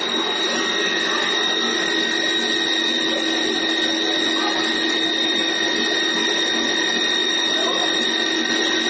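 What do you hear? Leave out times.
A 4-axis CNC wood lathe running and cutting a spinning wooden blank into a turned post. Its motors give a steady hum with a constant high whine, mixed with the hiss of the cutters shaving wood.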